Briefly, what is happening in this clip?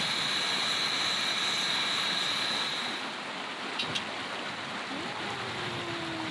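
Steady rushing of a nearby stream.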